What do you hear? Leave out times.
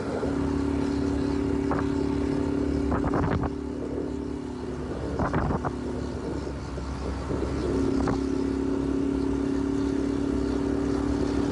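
Mercedes-Benz Atron diesel truck running alongside at highway speed, with wind and tyre rush on the microphone.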